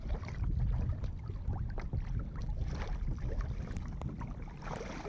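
Wind buffeting the microphone of a camera held just above the sea, making a low rumble, with small slaps and splashes of water close by.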